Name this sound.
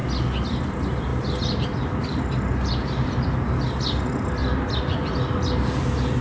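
bird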